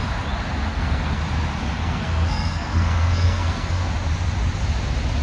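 Outdoor ambience: a steady low rumble with a few faint bird chirps near the middle.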